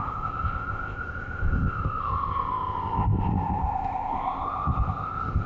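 Emergency vehicle siren sounding a slow wail, its pitch rising and falling about every four seconds.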